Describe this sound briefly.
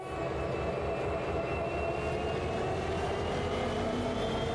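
Queensland Rail 2900 class diesel-electric locomotive running on the mainline: a low, pulsing engine throb with whining tones that slowly rise in pitch as it gains speed.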